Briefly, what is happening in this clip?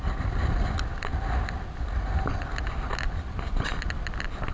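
Wind rumbling on the microphone of a walker's camera, with footsteps through rough grass and scattered sharp clicks and knocks.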